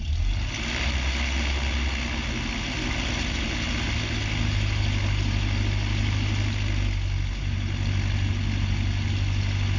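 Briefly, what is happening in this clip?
Cessna 152's four-cylinder Lycoming O-235 piston engine being started.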